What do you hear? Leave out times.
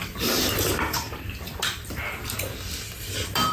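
Metal spoons and chopsticks clinking and scraping against bowls and a frying pan during a meal, in irregular clicks.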